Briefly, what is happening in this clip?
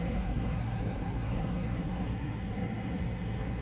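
Cat excavator's diesel engine running steadily with its hydraulics working as the arm lifts a bucket of sticks and mud out of a beaver dam: a constant engine hum and low rumble.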